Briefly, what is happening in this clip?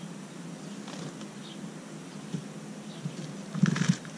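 House sparrow dust-bathing.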